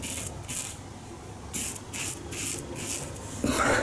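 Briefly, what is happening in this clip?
A 1930s Gillette "New" Long Comb open-comb double-edge safety razor scraping through lather and stubble in a quick run of short strokes.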